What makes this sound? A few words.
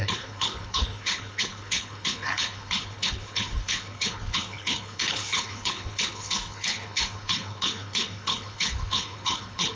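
ticking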